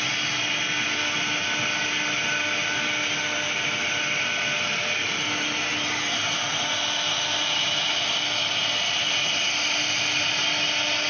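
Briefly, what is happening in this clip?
CNC router spindle running steadily while its bit carves a 3D relief into 70 mm-thick wood, a continuous whine over the hiss of the cut.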